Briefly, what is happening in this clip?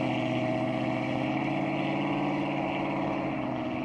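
The 1969 Dodge Coronet Super Bee's 493 cubic inch V8, a bored-out 440 Six-Pack with a hotter camshaft, driving away under power.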